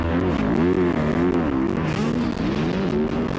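Motocross bike engine heard up close from the rider's helmet, revving up and down repeatedly as the throttle is worked through the track's rollers and turns.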